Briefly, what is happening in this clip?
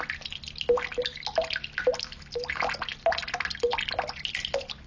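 Water drops falling from overhanging foliage into a pond, each landing with a sharp plink or plop.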